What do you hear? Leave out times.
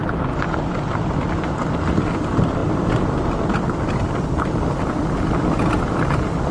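Steady noise of a moving car heard from inside the cabin: engine and tyres on the road, with a few small knocks.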